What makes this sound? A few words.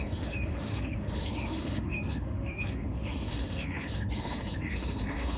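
baby bird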